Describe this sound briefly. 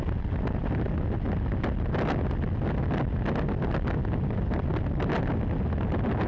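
Loud, steady freefall wind rushing over the camera's microphone during a tandem skydive, fluttering on the mic through the later part.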